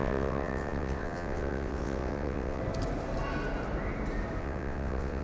Верона, Италия - Verona Porta Nova. Railway station
Verona Porta Nova. Railway station. Anonsment about trains delay